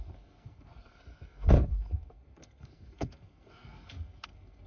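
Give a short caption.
Thumps and shuffling inside a car's cabin as people get in, with a car door shutting.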